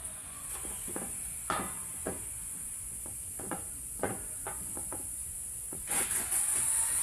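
Irregular metal knocks and clinks as a wrought-iron gate is lowered onto the hinge pins of its post, brass bushings in the hinges, while it is worked into place; the loudest knock comes about one and a half seconds in. A steady faint hiss runs underneath.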